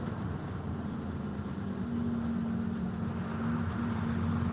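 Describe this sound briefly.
Bus engine and road noise heard from inside a moving bus cabin: a steady low drone, with the engine note strengthening briefly a few times as the bus moves through traffic.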